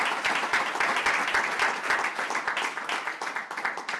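Audience applauding: many hands clapping densely together, easing slightly near the end.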